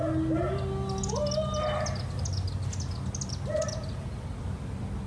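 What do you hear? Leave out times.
A voice humming a few notes that climb step by step, with quick high bird chirps over the top and a low steady hum underneath.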